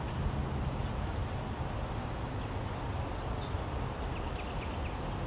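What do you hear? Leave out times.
A crow cawing harshly.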